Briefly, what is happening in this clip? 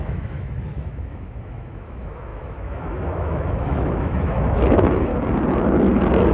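F-15C Eagle's twin turbofan engines as the fighter passes low and climbs away.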